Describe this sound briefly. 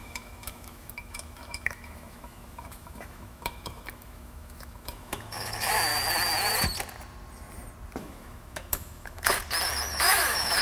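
Cordless drill-driver running in the bolts of a Ford 8.8 differential rear cover, in three short bursts of whining motor. Light metallic clicks from handling the bolts and cover come in between.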